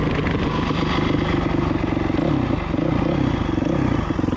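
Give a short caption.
A vehicle engine running continuously.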